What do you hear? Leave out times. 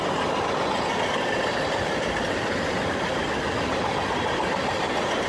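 Freight cars of a long mixed freight train rolling past at track speed: a steady, loud noise of steel wheels running over the rails.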